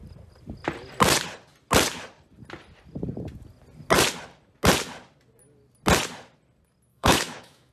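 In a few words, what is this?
rifle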